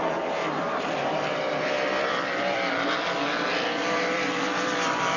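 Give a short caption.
Several racing powerboat engines running hard at high revs, their notes overlapping and drifting slowly up and down in pitch.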